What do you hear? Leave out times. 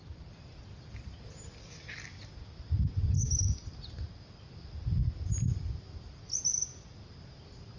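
Outdoor nature sound.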